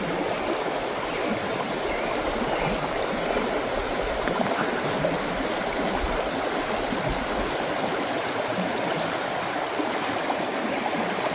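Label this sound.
stream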